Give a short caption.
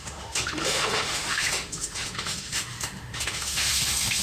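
Water thrown from a pot and poured from a small mug onto garden plants and wet ground, splashing in several bursts.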